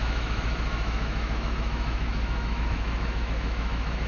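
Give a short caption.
Truck engine idling steadily.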